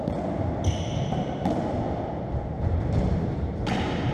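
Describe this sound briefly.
Racketball rally on a squash court: the ball smacking off racquets and the court walls again and again at irregular intervals, with short squeaks of shoes on the wooden floor, echoing in the enclosed court.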